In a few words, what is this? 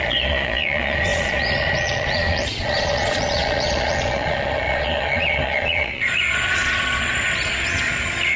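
bird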